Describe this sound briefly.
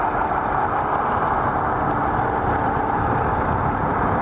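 Underwater hull-cleaning brush machine running against a ship's hull, heard through the water as a steady rushing noise.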